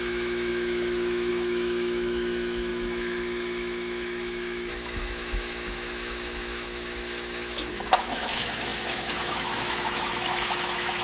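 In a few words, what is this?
ice maker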